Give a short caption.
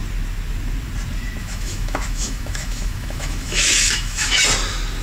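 Pencil drawing short dashed strokes along a plastic set square on paper, a series of faint scratches.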